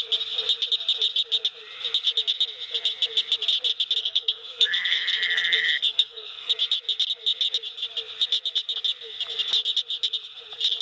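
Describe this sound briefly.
Night chorus of frogs calling in a pond: a continuous high, rapid trill over a lower, steadily pulsing note.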